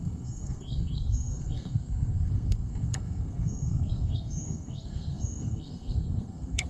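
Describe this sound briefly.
Birds calling in repeated bursts of three or four short, arching chirps over a steady low rumble, with a few sharp clicks in between.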